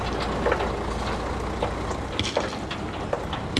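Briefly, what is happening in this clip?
Diesel engine of a skip-loader lorry towing a trailer as it pulls away.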